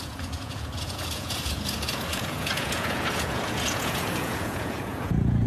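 Bicycles rattling past on a rough village road, a dense clattering that swells and then fades. It cuts off abruptly near the end and gives way to a low steady hum.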